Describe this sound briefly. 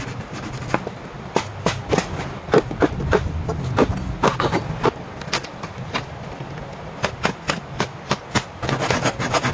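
A series of sharp wooden knocks.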